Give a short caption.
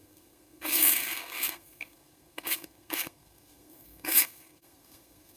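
Small handling noises of fingers working an ignition coil's spring and metal terminal cap.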